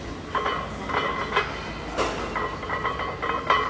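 Weight plates clinking and rattling on a loaded barbell as a squat is performed with it: a string of sharp metallic clinks, each with a brief ring.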